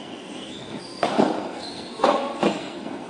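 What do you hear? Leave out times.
Padel ball knocks: the ball bouncing on the court and being struck by rackets.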